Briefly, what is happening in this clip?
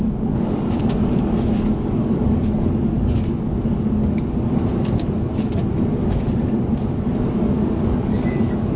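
Cabin noise of a Boeing 737-500 taxiing, heard from a window seat over the wing: the steady drone of its CFM56-3 engines at taxi power with a low hum, and a few faint clicks from the cabin.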